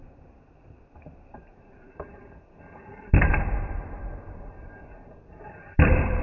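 Two hard knocks from paintless dent repair tool work on a hail-dented car roof pillar, about two and a half seconds apart, slowed down so each one rings out and dies away over about a second.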